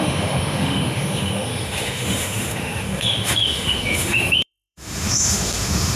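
Outdoor ambience: a steady low background rumble with a few short, high bird chirps, mostly in the second half. The sound drops out completely for a moment about four and a half seconds in.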